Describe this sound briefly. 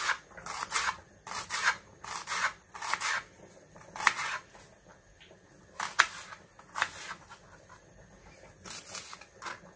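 A kitchen knife dicing onion and bell peppers on a cutting board.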